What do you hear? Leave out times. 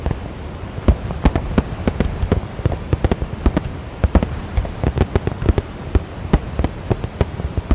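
Fireworks display.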